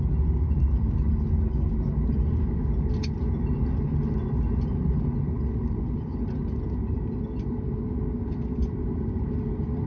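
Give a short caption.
Cabin noise of a Boeing 737 MAX 8 rolling slowly along the taxiway just after landing: a steady deep rumble of its CFM LEAP-1B engines and wheels, with a few sharp clicks and knocks.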